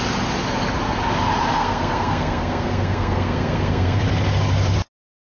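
Outdoor street noise as road racing bicycles ride past at speed, with a low rumble growing louder toward the cut. The sound cuts off suddenly about four and a half seconds in, and similar noise resumes just before the end.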